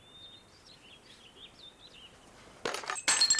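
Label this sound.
crockery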